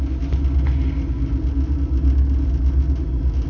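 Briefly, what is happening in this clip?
Norfolk Southern diesel-electric locomotives running past, a steady low engine rumble with a throbbing drone.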